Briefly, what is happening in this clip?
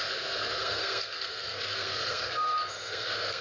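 Demolition excavator with a hydraulic sorting grab tearing apart a steel-framed building clad in metal sheeting: the engine runs under repeated crashes and clatter of sheet metal and steel frame being ripped and crushed.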